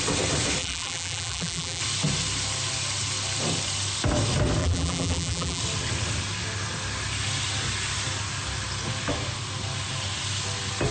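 Vin Santo sweet wine sizzling and bubbling steadily as it reduces in a frying pan of hot olive oil and butter. A few knocks sound around the middle and again near the end.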